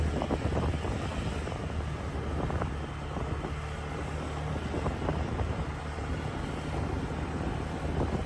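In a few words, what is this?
wind noise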